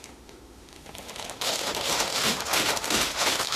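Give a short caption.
Plastic zipper bag crinkling as it is shaken hard, the gummy candies inside being tossed to coat them in sour sugar.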